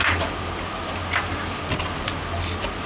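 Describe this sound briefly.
A PVC window frame being handled and fitted into a concrete wall opening.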